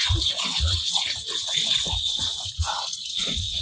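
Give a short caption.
Jet of water from a small handheld sprayer hissing steadily as it blasts mud off plastic toy trucks, with splashing and spatter off the toys and a brick wall.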